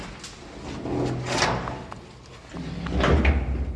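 Clunks and rattles of metal switchgear cabinet doors and panels being handled: several separate knocks, with the loudest, deepest clatter about three seconds in.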